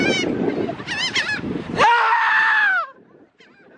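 A flock of gulls calling overhead: a run of quick, wavering calls, then, about two seconds in, one long drawn-out call lasting about a second, after which it goes much quieter.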